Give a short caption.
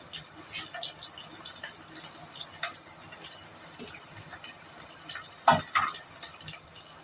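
Boiled taro pieces frying in oil in a steel kadhai on low gas, sizzling faintly with a fine crackle.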